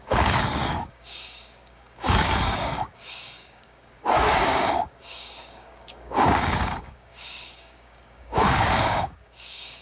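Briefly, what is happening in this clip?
A man breathing hard through a set of push-ups, close to the microphone.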